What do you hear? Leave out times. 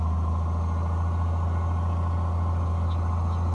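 Piper Dakota's Lycoming O-540 six-cylinder engine and propeller droning steadily, heard inside the cabin on final approach.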